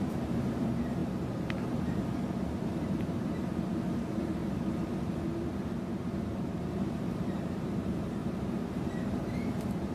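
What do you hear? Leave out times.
Electric suburban passenger train running, a steady rumble heard from inside the carriage.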